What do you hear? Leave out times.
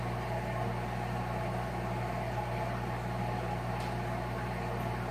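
Aquarium equipment running steadily: a low electrical hum with an even hiss of moving water and air bubbles.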